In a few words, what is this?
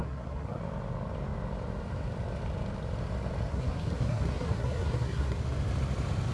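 motorcycle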